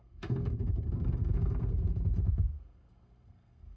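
Live bass, drums and guitar trio: a loud, bass-heavy surge about half a second in, lasting about two seconds, then dropping back to a quiet passage.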